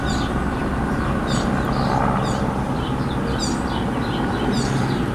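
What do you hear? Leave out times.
Small birds chirping over and over, above the low steady drone of a distant helicopter.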